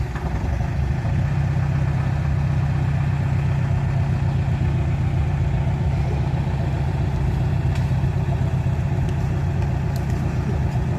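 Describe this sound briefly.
Kubota DC70 combine harvester's diesel engine running steadily.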